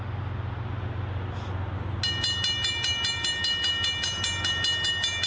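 Railroad grade-crossing warning bells start ringing suddenly about two seconds in, in rapid, evenly spaced dings, over a steady low hum. The crossing bells sound when the crossing is activated for an approaching train.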